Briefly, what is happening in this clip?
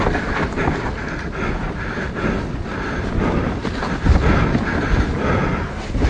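Mountain bike being ridden down a wet, muddy trail, with the bike rattling over rough ground and tyre and ground noise throughout.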